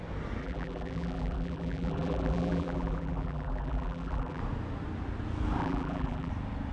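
City road traffic: cars running past, swelling as one passes about two seconds in and again near the end.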